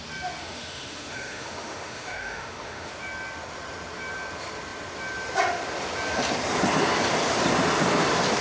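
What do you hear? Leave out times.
A CSR/Mitsubishi electric multiple-unit train passes close by on the tracks.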